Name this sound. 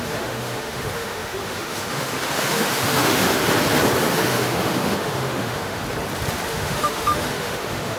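ocean waves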